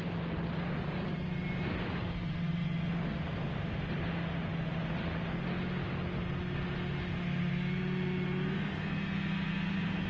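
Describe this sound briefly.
Snowmobile engine running at trail speed, heard from the rider's seat.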